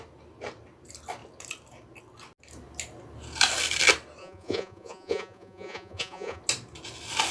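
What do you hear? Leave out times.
Crunchy bites into a whole raw apple.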